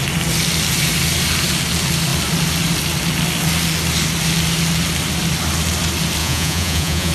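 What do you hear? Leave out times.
Tuna steak sizzling on a hot oiled grill, a steady hiss that swells a little now and then, over a low steady hum.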